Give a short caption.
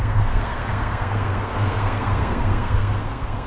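Wind buffeting the microphone in uneven gusts.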